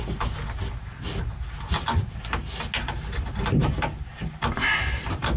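Small metal clicks and light knocks of hands working the clutch cable end at the clutch arm of an air-cooled VW transaxle, threading the adjusting nut onto the cable. The clicks come singly and irregularly, about half a dozen over a few seconds.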